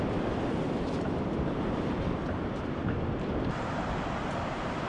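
Steady wash of beach surf mixed with wind rumbling on the microphone.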